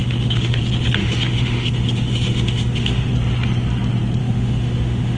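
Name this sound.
paintbrush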